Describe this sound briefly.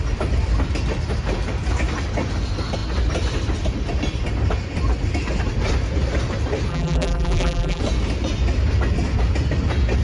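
Freight cars, tank cars and flatcars, rolling steadily past on the track.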